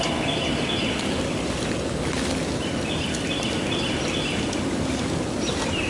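Rabbit hounds baying faintly in the distance, their calls short and repeated in bunches, over steady outdoor background noise with a few light crackles.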